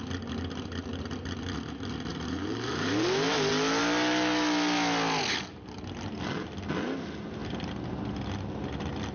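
A Super Pro dragster's engine revs up steeply and is held at high revs for about three seconds with a hissing roar, then cuts off sharply: a burnout. A short throttle blip follows about a second later, over the steady idle of engines at the line.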